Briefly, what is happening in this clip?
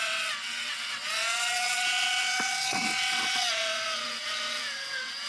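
Dremel rotary tool running at high speed with a small wheel attachment pressed against a steel monkey wrench to clean it up. Its high whine runs throughout, dipping in pitch each time the wheel is bent against the metal and climbing again as it is eased off.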